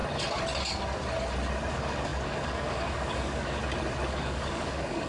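Green chillies are tipped from a clay bowl into a clay pot of frying masala, with two sharp clinks about half a second in, then a wooden spoon stirring. A steady low rumble runs underneath.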